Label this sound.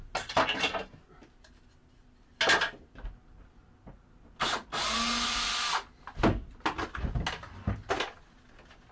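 drill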